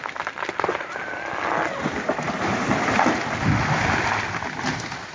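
Big poplar tree falling: a quick run of sharp cracks from the cut trunk, then a rushing crash of branches through the surrounding trees that builds to its heaviest point about three and a half seconds in as the trunk hits the ground, and dies away.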